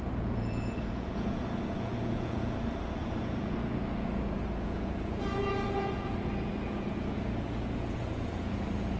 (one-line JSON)
{"title": "Namur, Belgique - Boat on the Sambre river", "date": "2018-11-23 18:50:00", "description": "The container ship called Alain (IMO 226001470) is passing on the Sambre river.", "latitude": "50.46", "longitude": "4.87", "altitude": "77", "timezone": "GMT+1"}